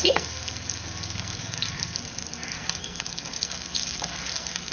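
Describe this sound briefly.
Whole slit eggplants, rubbed with salt and turmeric, sizzling as they fry in mustard oil in a nonstick pan. The sizzle is loud and steady.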